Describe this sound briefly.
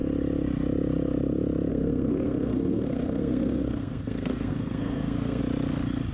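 Dirt bike engine running under way, heard close from the rider's own bike.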